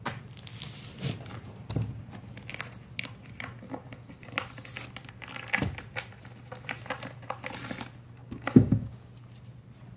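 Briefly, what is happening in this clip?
Plastic wrapping being peeled and torn off a rolled poster: irregular soft crinkles and crackles.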